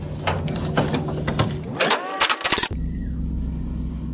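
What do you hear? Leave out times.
Metallic clicks and clanks of a wrench working the blade bolt on a Craftsman riding mower, over a steady low hum.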